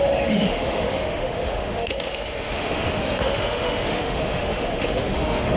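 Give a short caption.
Youth ice hockey game in play: sticks and puck clacking on the ice and boards, with shouting voices echoing around the rink.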